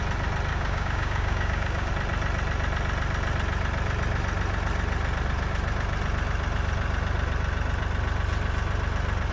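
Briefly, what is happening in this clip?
Kubota compact tractor's diesel engine running steadily while its front-end loader raises a large wooden box on pallet forks.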